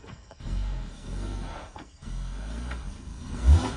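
Suzuki Jimny's engine revving in two surges as it tries to drive out of mud it is stuck in, with a short, loud low thump near the end.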